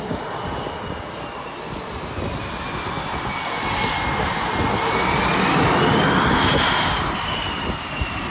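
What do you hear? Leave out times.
F/A-18 Super Hornet's jet engines running on a carrier deck just after an arrested landing.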